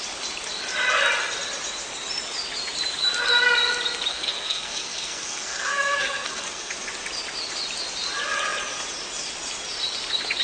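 A bird chorus of native New Zealand songbirds, with South Island robins, grey warbler and bellbird among them, sings continuously at a high pitch, including long, slowly falling trills. Below it a lower call with a clear pitched ring sounds four times, about every two and a half seconds.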